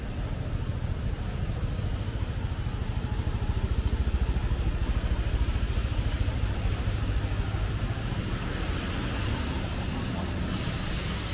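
City street traffic: a steady low rumble of vehicles, with a motor scooter coming up close and passing near the end, the noise growing louder in its last couple of seconds.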